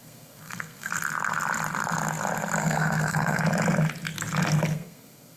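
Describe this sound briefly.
A thin stream of water pouring into a can of instant snow powder.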